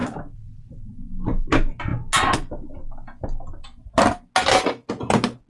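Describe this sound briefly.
Trading-card hobby box packaging being handled and opened: the lid coming off the case and the small inner box being lifted out and set down on the mat, giving about ten separate thunks and knocks with softer scraping between them.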